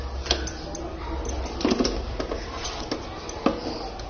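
Scattered light clicks and taps from a non-stick electric roti maker and the stiff, partly cooked chapati being handled on it, as the lid is closed and pressed down by its handle to make the chapati hard.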